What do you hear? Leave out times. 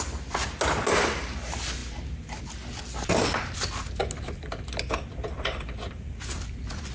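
Scattered small metal clicks and knocks.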